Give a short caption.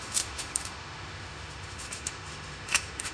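Small clicks, taps and crinkles of a miniature toy cereal box and its tiny packet being handled and opened.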